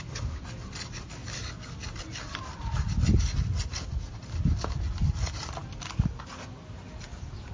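Spline roller being rolled along the channel of an aluminium window screen frame, pressing the rubber spline into the groove: a scraping, rubbing sound with many small clicks, and a few dull thumps in the middle.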